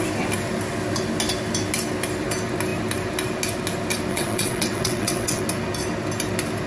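Metal fork clinking and scraping against the egg bowl as the last of the beaten egg is worked out over the frying pan: a run of sharp clicks that come faster and louder in the second half, over a steady low hum.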